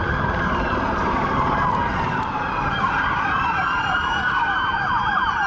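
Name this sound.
siren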